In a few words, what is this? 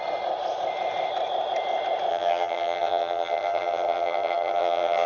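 RC truck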